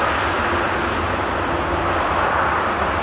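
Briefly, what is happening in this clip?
Airbus A330-300's Rolls-Royce Trent 700 turbofans running at taxi power, a steady jet hum.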